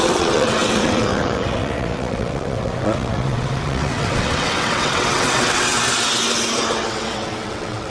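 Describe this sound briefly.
Small engines of Ape three-wheeler racers revving hard uphill as they pass one after another. Engine pitch rises and falls with each machine, and there are several passes over the stretch.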